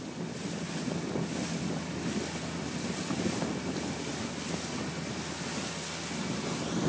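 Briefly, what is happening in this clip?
Strong wind buffeting the microphone over the rush and slap of choppy water as the boat carrying the camera moves at speed, with a steady low hum underneath.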